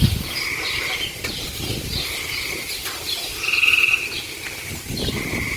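Small tree frog calling its mating call: a few short, high-pitched croaks, each about half a second long, the loudest about three and a half seconds in.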